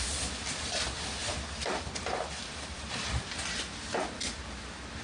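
Soft rustling and brushing of a cropped hooded sweater being pulled on over the head and arms: several short brushes of fabric spread through the moment, over a faint room hiss.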